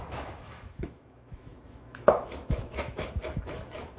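Mezzaluna rocking knife chopping fresh roots on a wooden cutting board. It is softer for the first couple of seconds, then the blade strikes the board in rapid sharp knocks, about five a second.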